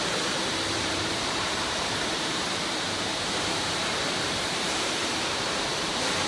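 Steady running noise of a metal-decorating print line in a machine hall: an even rush with a faint high whine over it.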